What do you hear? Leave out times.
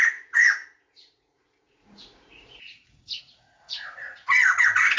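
Female white-crested laughingthrush calling.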